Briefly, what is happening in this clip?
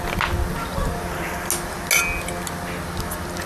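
Snow crab leg shells being cracked open, with a hand tool and by hand: a scattering of short, sharp cracks and snaps.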